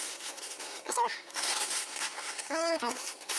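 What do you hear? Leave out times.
Packing wrap being rustled, crinkled and torn open to free golf shafts.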